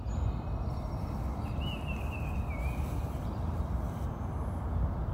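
Outdoor ambience: a steady low rumble with the sound cutting out for an instant right at the start. About one and a half seconds in, a short high warbling bird call of three or four wavy notes, with a couple of faint thin chirps before it.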